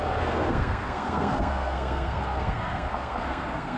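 Wind buffeting the microphone of a camera on a moving road bicycle: a steady rushing with a deep rumble, strongest in the first couple of seconds.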